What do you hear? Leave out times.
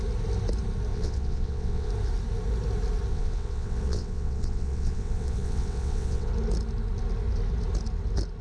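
Racing bicycle ridden at speed, heard through a GoPro on the bike: wind buffeting the microphone with a heavy low rumble, a steady hum, and frequent ticks and rattles from the bike and road.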